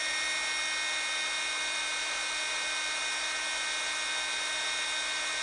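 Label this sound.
hair dryer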